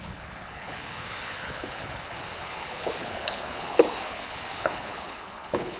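Footsteps on a gritty floor, about one step a second, starting about halfway in, over a steady hiss.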